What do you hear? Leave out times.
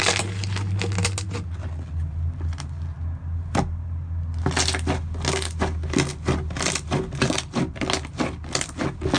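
Slime being pressed and squeezed by hand, making sticky clicks and pops.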